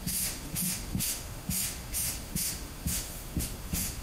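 Marker drawing on a large sheet of paper: short, scratchy strokes about two a second.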